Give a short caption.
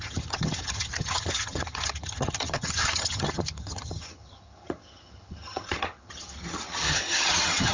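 Packaging being opened by hand: packing tape slit with a utility knife and torn, with many short scrapes, clicks and taps. Later comes a longer stretch of rustling as a cloth bag and foam packing are handled.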